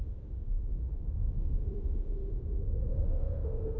Soundscapes > Other
Dark ambient 2
Here's another sound I made by blowing on the mic, whistling, and rubbing cloth on the mic. It sounds like it could be from a cave or in a sewer. You can use this for what ever you want. Tell me if you use it for something.